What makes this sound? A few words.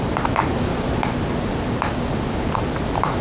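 screwdriver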